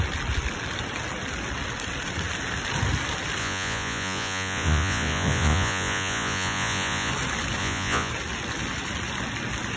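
Light rain falling on a swimming pool and its stone deck: a faint, even hiss of drops. A few brief low rumbles come about halfway through.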